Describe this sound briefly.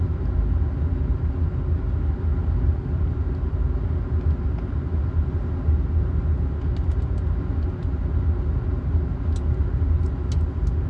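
Steady low hum and rumble of a running machine.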